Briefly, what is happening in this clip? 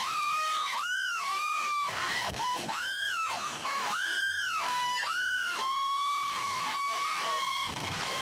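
Two women screaming while being flung on a slingshot reverse-bungee ride.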